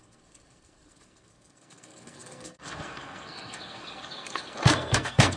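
Fist knocking on a door, a quick run of about four knocks about four and a half seconds in, over a steady background hiss.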